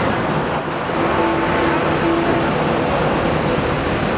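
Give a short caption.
Steady road noise from a city street heard from the open top deck of a sightseeing bus: the bus's engine and tyres with surrounding traffic, a dense, even rumble.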